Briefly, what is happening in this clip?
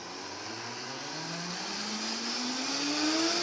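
High-powered countertop blender pureeing cooked cauliflower with cream and butter. After a short first burst.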